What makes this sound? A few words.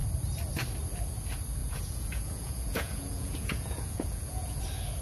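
digging tool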